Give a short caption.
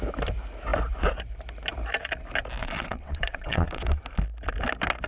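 Water noise heard underwater through a speargun-mounted action camera's housing as the diver swims.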